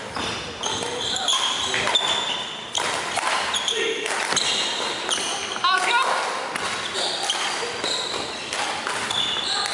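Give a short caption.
Badminton rally in a large echoing hall: repeated sharp racket strikes on the shuttlecock and players' footsteps on the wooden court, with people talking in the background.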